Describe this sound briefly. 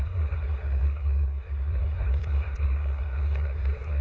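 Wind buffeting the microphone of a camera on a moving bicycle: a loud, steady low rumble.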